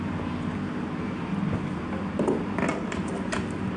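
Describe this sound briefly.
A few short taps and clicks over a steady low hum.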